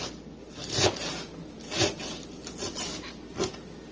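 Kitchen knife chopping through a head of lettuce onto a cutting board: short, crisp cuts about once a second, with a few lighter ones between.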